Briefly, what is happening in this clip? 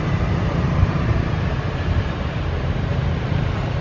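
Twin-engine turboprop transport running its engines with propellers turning as it rolls along the runway, heard as a steady low rumble.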